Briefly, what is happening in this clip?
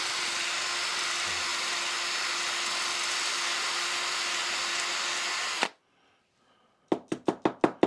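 A power tool spins a wire brush inside a driver head's hosel, scouring out white verdigris corrosion.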